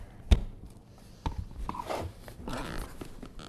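Dry sphagnum peat moss being scooped into a clear plastic tote with a plastic scoop: a sharp knock about half a second in, a lighter knock a second later, then dry rustling and scraping.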